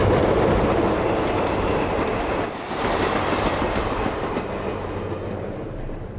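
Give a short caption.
Diesel freight train passing, the rumble and clickety-clack of its freight cars rolling by, slowly fading.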